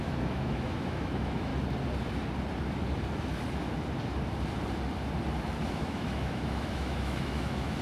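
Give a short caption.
Harbour water sloshing against the wharf and wind on the microphone, over the low steady rumble of a large cruise catamaran's engines as it comes alongside.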